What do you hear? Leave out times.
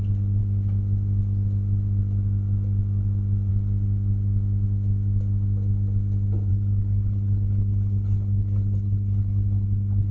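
Steady low electrical hum with even overtones, like mains hum picked up by the recording setup.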